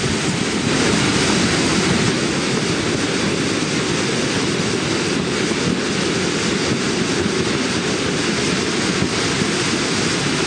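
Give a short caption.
Mountain torrent in flood.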